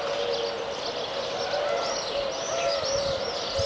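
Birds chirping in many short, repeated calls over a faint steady background noise.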